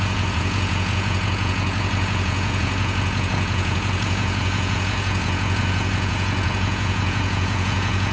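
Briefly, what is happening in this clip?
A vehicle engine idling steadily, a low, even hum that does not change.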